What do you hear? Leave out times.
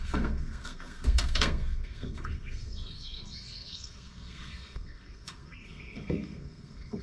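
Birds chirping in the background, with scattered knocks and clicks as string lights are hung under a porch roof from a ladder.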